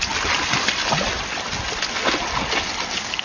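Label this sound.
stream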